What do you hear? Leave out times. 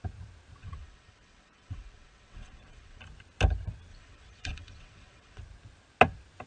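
Irregular knocks and clattering of gear against a plastic kayak hull as fishing gear and a landing net are handled, over a low rumble.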